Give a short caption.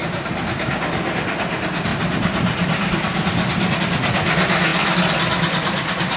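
DD17 class steam locomotive running and coming by, growing steadily louder over the stretch.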